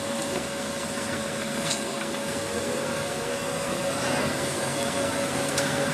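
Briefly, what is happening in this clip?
A big tractor's engine running steadily, heard from inside the cab.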